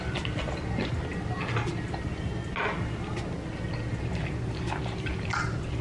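Eating at a table: small clicks and clinks of a plate and utensils, with two louder sharp clicks about three seconds in and near the end.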